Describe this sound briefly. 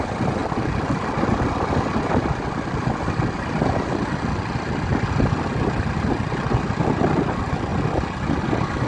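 Motorcycle engine running as the bike rides along a paved road, under a steady rush of wind and road noise.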